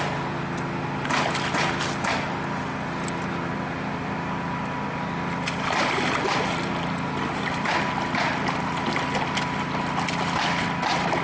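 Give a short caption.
Stream water trickling and sloshing.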